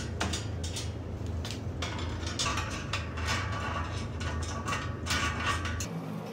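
Small metal parts lightly clicking and clinking as gloved hands handle and turn a nut and eye nut on a stainless threaded rod, with the rustle of the gloves. The clicks are irregular and stop abruptly near the end.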